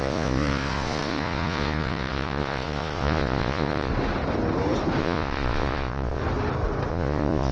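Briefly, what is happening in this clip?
Yamaha YZ250 two-stroke dirt bike engine revving up and down as the bike rides hard around a dirt track, heard close from the bike with wind rush.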